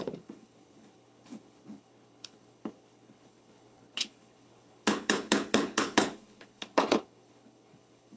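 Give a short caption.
A small hand screwdriver tightens the screws of a vintage Atlas sewing machine motor's housing.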